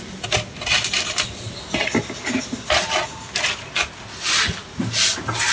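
Hands rubbing and shifting raw sardines on a salted metal baking tray: irregular scraping and rubbing, with coarse salt grating against the pan, growing into a louder hiss near the end.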